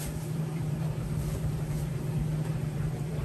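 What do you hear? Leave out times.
Steady drone of commercial kitchen machinery: a constant low hum with a rushing noise over it, and a few light clinks now and then.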